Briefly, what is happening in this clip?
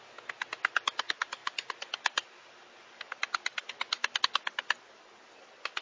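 Wooden mallet tapping a carving chisel into a living tree trunk.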